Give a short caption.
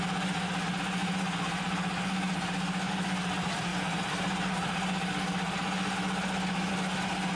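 Yamaha F5 5 hp single-cylinder four-stroke outboard idling steadily while it burns off the last fuel in its carburettor. The engine is new and not yet run in, so it is kept off high throttle.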